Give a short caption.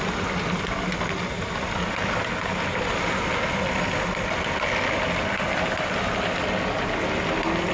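OO gauge model train running along the track: the locomotive's small electric motor whines, its pitch sliding up and down as the speed changes, over a steady rumble of wheels on rail, with sharp clicks as the wheels cross rail joints.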